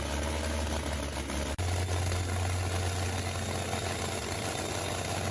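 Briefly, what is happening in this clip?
Daimler-Benz DB 605 inverted V12 aero engine on a test stand starting up.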